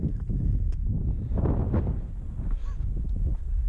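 Wind buffeting the microphone in a steady low rumble, with a hiker's heavy, rough breathing in the thin air at about 12,000 feet, loudest around the middle.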